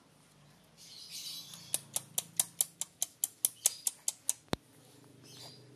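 A fast, even run of about fourteen sharp clicks, about five a second, starting a little past a second in and lasting close to three seconds.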